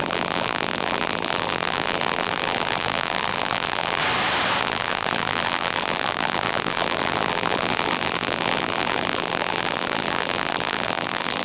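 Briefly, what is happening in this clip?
Ocean surf breaking and washing up a sandy beach.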